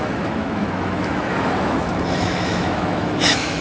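Steady outdoor street background noise, with a short, sharp hiss about three and a half seconds in.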